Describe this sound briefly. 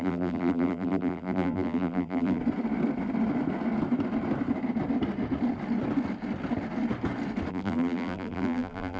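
Toboggan sled running down a stainless-steel trough track, a steady rolling noise from its runners in the metal channel.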